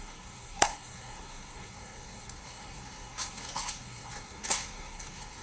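Plastic clicks from handling a toy's wired remote control as its battery cover is closed: one sharp snap about half a second in, then a few lighter clicks and taps near the end.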